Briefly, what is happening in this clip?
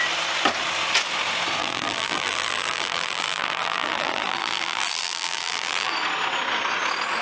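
Garbage truck's engine running steadily while the side-mounted cart tipper lifts and dumps a recycling cart into the hopper. Several sharp clanks.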